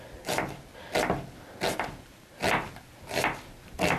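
Kitchen knife slicing an onion half into half rings, each cut knocking through onto a wooden cutting board: about six even cuts, one every two-thirds of a second.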